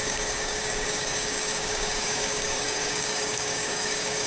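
Crankshaft grinder running, its grinding wheel cutting down the head of a stainless performance engine valve held in a steady rest. It makes a steady grinding hiss with constant whining tones.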